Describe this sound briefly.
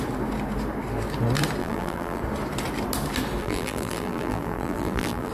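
Old, broken foam rubber surround being torn and peeled away from the cone edge of a Wharfedale Diamond 9.1 woofer by hand: a few short, sharp crackles and clicks.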